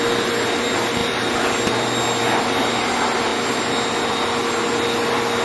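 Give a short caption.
Vacuum cleaner running with a steady hum and whine, its nozzle worked over a dog's coat.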